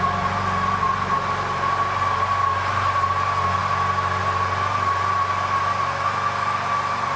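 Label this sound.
motorcycle engine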